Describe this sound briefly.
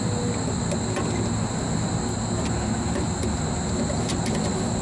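Steady high-pitched insect chorus over a low rumble, with scattered small clicks of a screwdriver and wires being worked on an electrical contactor.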